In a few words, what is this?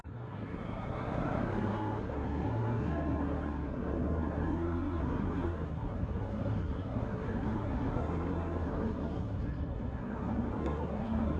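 ATV engine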